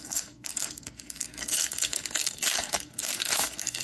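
A foil trading-card pack wrapper crinkling and tearing as it is pulled open by hand, in quick irregular crackles that begin shortly after the start.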